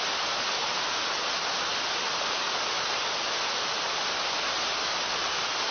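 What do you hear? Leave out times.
Waterfall spilling over a low dam and down ice-covered rocks: a loud, steady rush of falling water.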